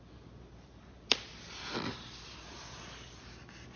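A single sharp click about a third of the way in, then the faint swish of a picture book's paper page being turned by hand.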